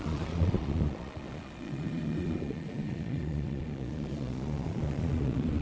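Motorboat engines running at speed, a steady low drone, with water rushing past and wind buffeting the microphone.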